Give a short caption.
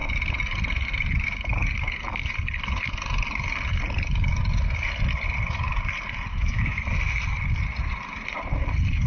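Wind buffeting the microphone in irregular gusts, over a steady high-pitched whine that runs throughout.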